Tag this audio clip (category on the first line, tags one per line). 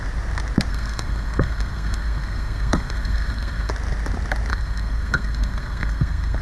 Soundscapes > Nature
field-recording
natural-soundscape
nature
raspberry-pi
soundscape